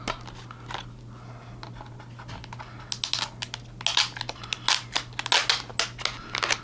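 Thin plastic security seal and wrap being peeled off a DVD case. First a few faint picking clicks, then from about halfway through a quick run of sharp crinkling and tearing rips.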